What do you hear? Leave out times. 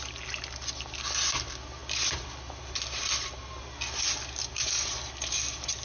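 Dry spaghetti being pushed down into a pot of boiling water: irregular crackling and clicking as the stiff strands rub and bend against each other and the pot.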